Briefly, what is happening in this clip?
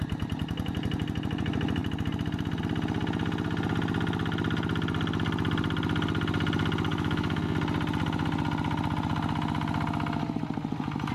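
Single-cylinder diesel engine of a two-wheel hand tractor running steadily under load with a rapid, even firing beat.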